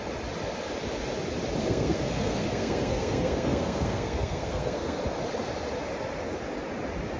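Rough sea surf breaking on the beach, a steady rushing wash, with gusts of wind buffeting the microphone.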